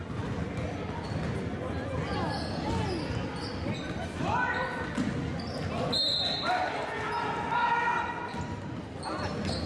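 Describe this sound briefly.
A basketball bouncing on a hardwood gym floor, with shouting voices from players and the sideline echoing in a large hall.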